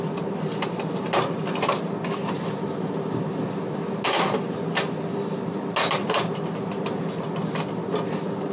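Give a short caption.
Spatula tapping and scraping in a nonstick frying pan as omelet eggs are pushed around: scattered clicks and knocks in small clusters.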